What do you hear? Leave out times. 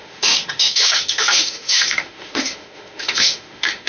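A metal 3D-print spatula scraping and prying under the edges of a plastic 3D-printed shell stuck to a taped printer bed, working it loose.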